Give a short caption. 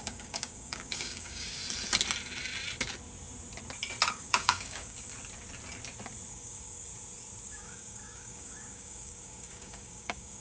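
K'NEX ball machine running: plastic balls and plastic track, lift and gear parts clicking and clattering in irregular bursts.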